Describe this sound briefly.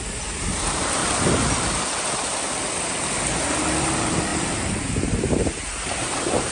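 Off-road vehicle fording a fast, shallow stream: water rushing and splashing against the wheels and body over the low running of the engine.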